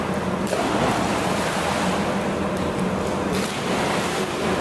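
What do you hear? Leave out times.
Echoing splashing and sloshing of water in an indoor pool as children jump in and swim, over a constant low hum, with children's voices now and then.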